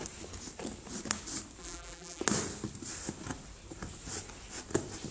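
Scissors cutting and scraping along the packing tape of a plastic-film-wrapped cardboard box, with crinkling and irregular sharp clicks, the sharpest about two seconds in.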